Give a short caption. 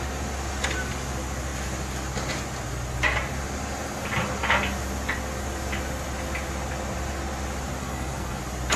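Case N Series backhoe loader's diesel engine running steadily under load while the backhoe digs, with scattered short knocks and scrapes from the bucket working through soil and stones.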